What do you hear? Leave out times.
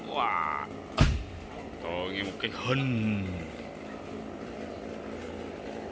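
Chainsaw cutting through the trunk of a yang (dipterocarp) tree.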